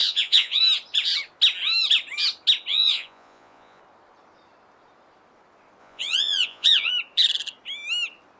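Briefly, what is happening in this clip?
Great kiskadee calling in loud, ringing, arched notes.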